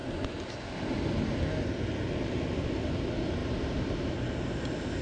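HVAC equipment running: a steady hum and rush with a strong low rumble, and a few faint clicks.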